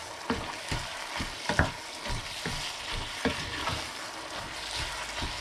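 Ground beef with onions and garlic sizzling as it browns in a frying pan, stirred with a wooden spatula that scrapes and knocks against the pan in irregular short strokes.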